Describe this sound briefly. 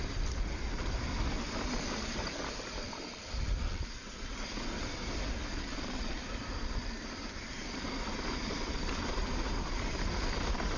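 Mountain bike riding fast down a rough dirt trail: a steady rumble and clatter of tyres on dirt and rocks, with the chain and frame rattling.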